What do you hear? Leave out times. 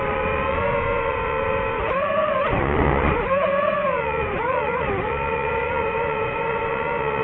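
DJI FPV drone's electric motors and propellers whining steadily in flight.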